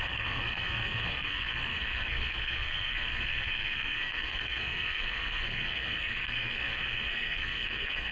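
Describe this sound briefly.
A steady, high-pitched insect drone, typical of a rainforest cicada chorus, carries on throughout.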